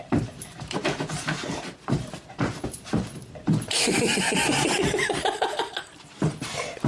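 A bulldog pouncing and scrambling on the floor after a laser dot: repeated thumps and knocks of its paws and body, with a stretch of noisy, rapid breathing about three and a half seconds in.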